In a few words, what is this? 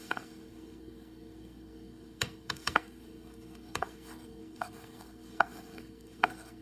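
spatula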